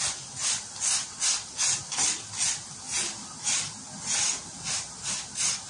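A brush swept back and forth over a whole-meal chapati in a hot pan, spreading oil: an even rhythmic rubbing of bristles on the bread, about two or three strokes a second.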